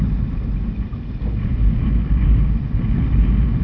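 Wind buffeting the microphone as a boat rocks on choppy lake water, with waves lapping against the hull: a steady low rumble and no engine note.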